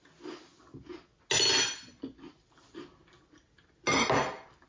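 Metal spoon clinking against a large glass cereal bowl twice, each strike ringing briefly, with faint small clicks between.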